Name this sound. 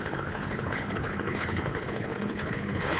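chainsaw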